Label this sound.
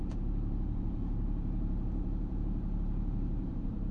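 excavator engine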